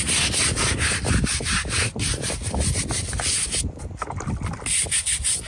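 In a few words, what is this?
scrub brush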